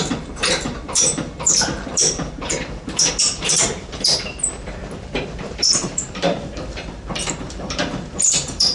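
Manual hospital bed being cranked: the crank and its mechanism under the frame give a series of short squeaks and clicks, a couple a second.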